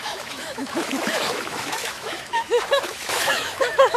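Teenage girls laughing and making short playful vocal sounds while splashing in a swimming pool, with water sloshing and splashing around them.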